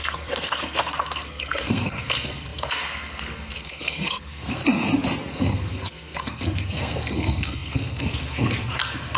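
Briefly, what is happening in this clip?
A dog chewing and licking food, with many wet, irregular mouth clicks and lip smacks.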